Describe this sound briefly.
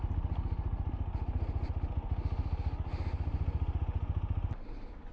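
TVS Apache RTR 200 4V's single-cylinder engine running with a fast low beat as the motorcycle is ridden over a rough off-road track.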